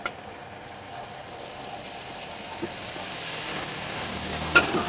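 Oil sizzling in a hot wok as sliced shallots fry. The sizzle swells from about two seconds in, as chopped tomatoes go into the wok. A metal spatula strikes the wok with a sharp clang near the end.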